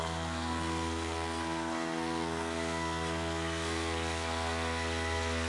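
Small engine of a backpack motorized sprayer running steadily at working speed while it blasts disinfectant mist.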